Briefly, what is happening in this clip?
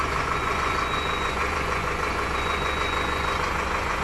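Sonalika Tiger DI 55 tractor's four-cylinder 4084 cc diesel engine idling steadily at about 1000 rpm.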